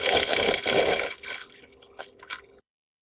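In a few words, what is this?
sewing machine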